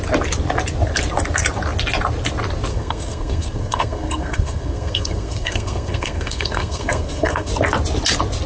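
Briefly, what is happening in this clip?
A Shiba Inu licking food off a wooden cutting board and chewing, making faint wet tongue laps and mouth smacks.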